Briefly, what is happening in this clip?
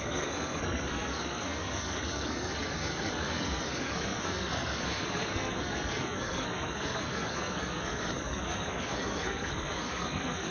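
Hailstorm.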